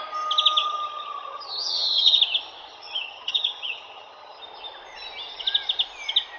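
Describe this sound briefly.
Forest birds singing and calling: many quick chirps and trills.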